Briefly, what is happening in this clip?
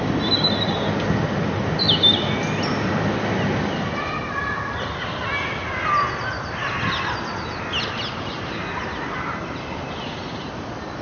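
Birds chirping and calling again and again over a steady background rumble of outdoor noise.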